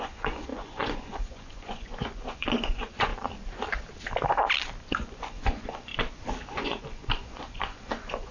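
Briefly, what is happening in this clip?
Biting into and chewing crisp croffles (croissant-dough waffles): a dense, irregular series of crunches and mouth sounds.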